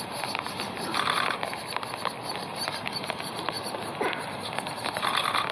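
Banded woodpecker nestlings giving short bursts of rapid, buzzy begging calls from the nest cavity, once about a second in and again near the end. Scattered sharp ticks run through it, the loudest about one and a half seconds in.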